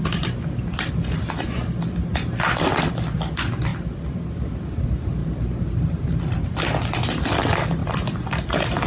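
Plastic card-sleeve pages in a ring binder crinkling and rustling as they are handled and turned, in short bursts, loudest about two seconds in and again around six to seven seconds in.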